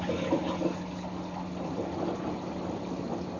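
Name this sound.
washing machine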